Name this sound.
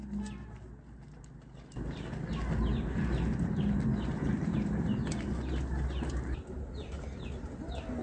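chicken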